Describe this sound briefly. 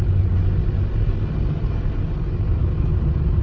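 Steady low road rumble inside a moving car, from the tyres and engine.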